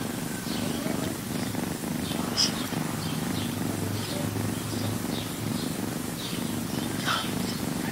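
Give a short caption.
Tabby kitten purring faintly, a steady low rumble, with a few light ticks over it.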